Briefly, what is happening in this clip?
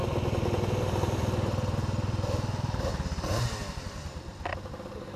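Two-stroke racing kart engine running near idle, its rapid firing pulses steady and loud.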